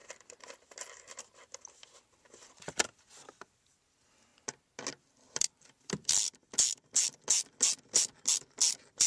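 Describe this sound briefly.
Plastic interior trim being handled, with scrapes, knocks and a short squeak.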